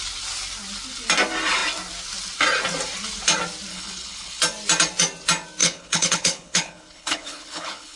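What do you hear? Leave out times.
Onions frying and sizzling on the steel plate of a Vevor electric flat-top griddle as it is seasoned, while a metal utensil scrapes and stirs them across the plate.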